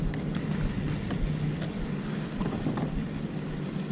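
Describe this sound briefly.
Steady low hum on a small fishing boat.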